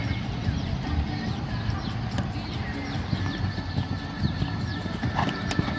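Horse's hoofbeats on a sand dressage arena as it goes past at a working gait.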